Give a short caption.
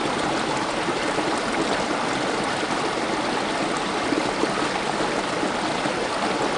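Creek water trickling and spilling over rocks in a small cascade.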